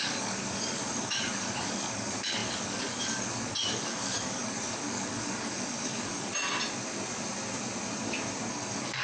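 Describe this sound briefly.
Dishes and cutlery clinking and knocking now and then, as peas are served from a pan onto a plate, with two louder clatters late on.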